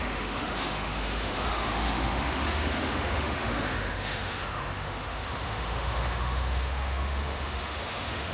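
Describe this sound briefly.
Street traffic noise: a steady low rumble.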